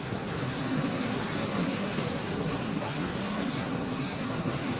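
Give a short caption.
Handheld gas torch flame blowing steadily over wet acrylic pour paint, a continuous rushing hiss, used to pop air bubbles and bring up cells in the paint.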